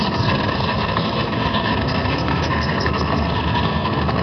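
Steady outdoor background hum and hiss, with a quick run of about seven short high chirps midway through.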